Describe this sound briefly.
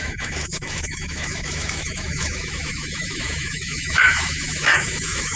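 Cumin seeds sizzling faintly in hot oil.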